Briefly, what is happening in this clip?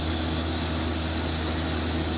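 Borewell drilling rig running steadily while drilling, with mud and water flushing up out of the bore: an unbroken heavy engine drone with a deep hum and a hiss above it.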